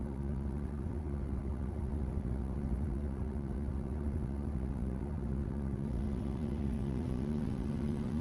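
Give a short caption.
Diesel engine and road noise heard inside the cab of a 1998 Peterbilt 379 semi truck on the move, running steadily.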